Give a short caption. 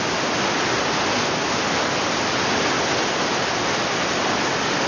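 South Boulder Creek's rushing water: a loud, steady rush of fast-flowing creek with no change in level.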